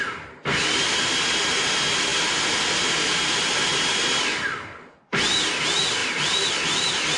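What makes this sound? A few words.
food processor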